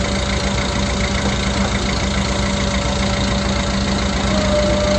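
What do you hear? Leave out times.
Truck engine idling steadily.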